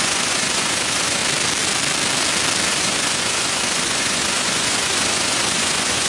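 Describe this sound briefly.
Loud, steady, unbroken noise of an indoor pool arena during a swimming race, with splashing and crowd noise smeared together by the hall's echo.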